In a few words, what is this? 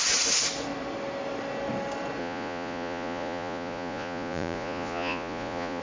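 coolant spray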